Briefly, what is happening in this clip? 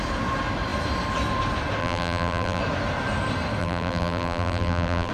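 CN freight train of tank cars and covered hopper cars passing, a steady rumble and clatter of wheels on the rails.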